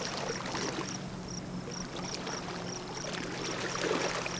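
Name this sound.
water waves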